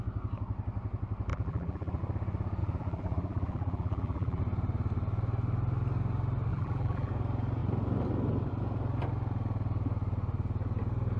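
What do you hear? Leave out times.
ATV engine running steadily at low speed, heard from on the machine, with an even low hum throughout.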